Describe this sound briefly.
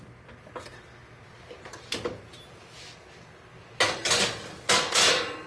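Kitchen handling noises: scattered light clicks and knocks.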